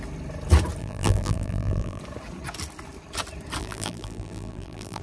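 A handful of short knocks and thumps over a low, uneven rumble, the clearest knocks about a second in.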